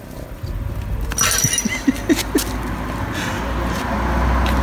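A mouse gives one short, shrill squeak while a cat bats it about, followed by a few soft taps. A low vehicle engine rumble grows steadily underneath.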